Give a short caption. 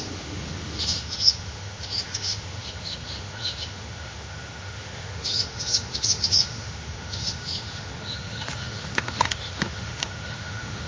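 Small birds chirping in short clusters of high calls over a faint low rumble, with a faint steady high tone.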